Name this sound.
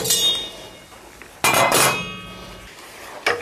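hacksaw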